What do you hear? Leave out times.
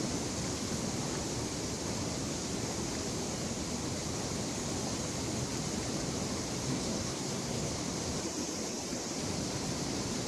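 Steady rushing of flowing river water, an even hiss that never lets up.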